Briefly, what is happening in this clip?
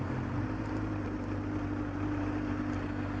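Motorcycle engine running while riding, its pitch dipping and rising several times with throttle and gear changes.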